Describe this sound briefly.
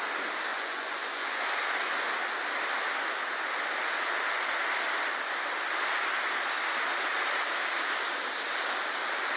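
Torrential rain pouring down steadily, a dense even hiss of water with wind driving it.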